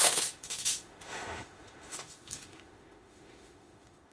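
Handling noise as the camera and gear are moved: a loud rustle for about a second and a half, then a few light clicks and small knocks, settling to a quiet room.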